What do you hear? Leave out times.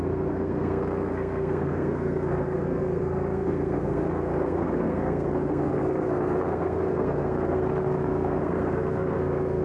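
Motorcycle engine running at riding speed.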